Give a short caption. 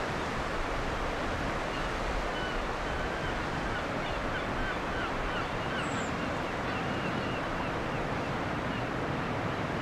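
Baltic Sea surf washing steadily onto a sandy beach, an even rush of breaking waves.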